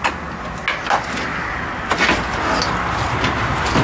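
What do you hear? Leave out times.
Old car radiator being worked loose and lifted out of the engine bay.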